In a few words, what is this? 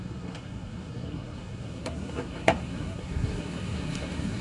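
traffic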